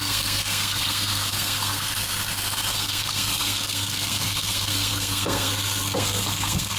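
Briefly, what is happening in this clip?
Water pouring steadily from a hose into a hydraulic bench's volumetric tank over the steady low hum of the bench's pump.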